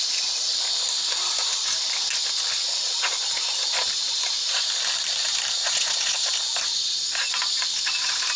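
Restored Olympia 3½-inch engineer's swivel vice being worked by hand: scattered light metallic clicks and taps from the sliding jaw and the loose tommy-bar handle, the sharpest about two seconds in, over a steady faint hiss.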